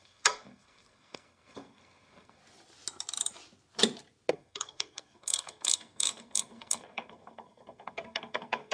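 Ratchet wrench with a 14 mm socket clicking as it backs out an engine torque rod bolt. There are a few scattered clicks at first, then a quick run of clicks, several a second, through the second half.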